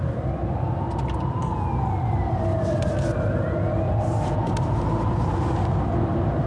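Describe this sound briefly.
Car driving, heard from inside the cabin as a steady low rumble of engine and road.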